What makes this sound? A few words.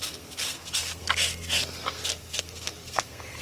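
rubbing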